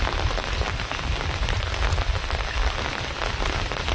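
Rain falling steadily, a dense patter of many separate drops hitting.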